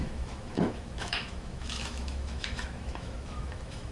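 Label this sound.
glue stick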